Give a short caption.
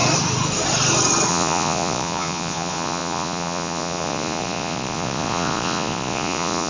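A road vehicle going by.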